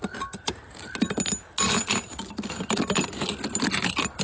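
Small pieces of aluminum scrap being scooped out of a still-warm container with a metal tool, clinking and scraping against each other and the metal. Scattered clicks at first, then a denser clatter from a little under two seconds in.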